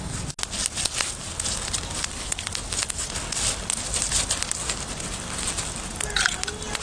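Irregular sharp crackles and pops from a charcoal fire under a spit-roasting bird being basted with sauce, over a faint steady hiss. A few short pitched calls near the end.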